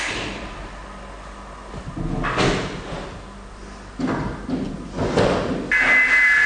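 Several separate knocks and thumps indoors, like a door being bumped and closed. Near the end, a loud steady high-pitched tone sets in and holds.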